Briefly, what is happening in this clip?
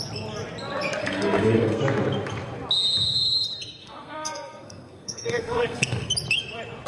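High school basketball game in a gym: the ball bouncing on the court among many short knocks, amid players' and spectators' voices and shouts.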